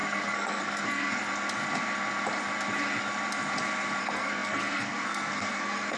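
Sunderland No. 16 gear planer running steadily as it cuts a pinion: a constant mechanical din with held tones and sharp ticks about once a second.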